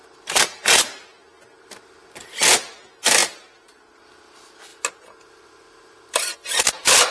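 Cordless power driver spinning the wheel-arch liner screws in short whirs, about seven in three groups, each lasting a fraction of a second. A faint steady hum runs underneath.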